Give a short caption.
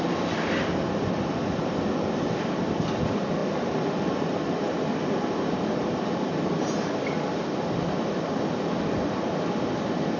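Steady roar of a glassblowing studio's gas-fired glory hole and ventilation.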